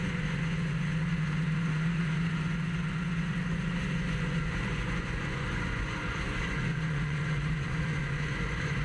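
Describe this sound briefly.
Vehicle engine droning steadily at highway cruising speed, its pitch shifting slightly now and then, under steady wind and road noise as heard from on board the moving vehicle.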